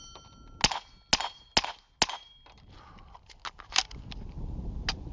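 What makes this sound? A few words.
handgun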